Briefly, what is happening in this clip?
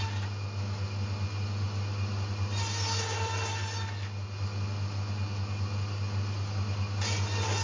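Butcher's meat bandsaw running with a steady motor hum, its blade cutting through lamb loin and bone into chops.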